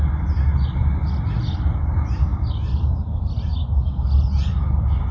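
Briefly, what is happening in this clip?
Small birds chirping in a quick, continuous stream of short notes.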